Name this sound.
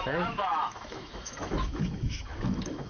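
voices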